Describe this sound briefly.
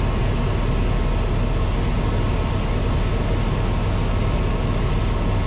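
Helicopter in flight heard from inside the cabin: a loud, steady drone of engine and rotor over a low rumble, with a few steady whining tones.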